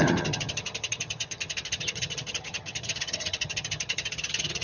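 Bicycle rear hub freewheel pawls clicking in a rapid, even ticking as the cranks are turned backwards to run the chain past the lube bottle.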